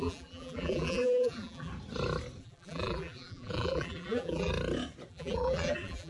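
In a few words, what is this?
pig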